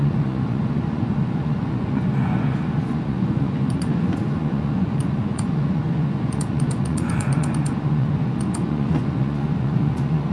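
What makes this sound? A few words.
computer keyboard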